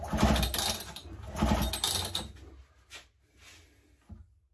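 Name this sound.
pull starter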